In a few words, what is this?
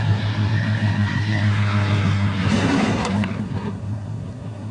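pickup truck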